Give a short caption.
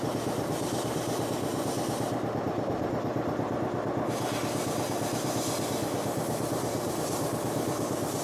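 Metal lathe running slowly in back gear during a single-point thread-cutting pass on a steel rocker stud: a steady, fast, even gear rattle with the scrape of the cutting tool on top.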